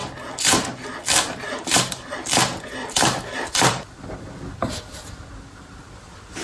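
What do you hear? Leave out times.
Kitchen knife slicing spring onions on a plastic cutting board.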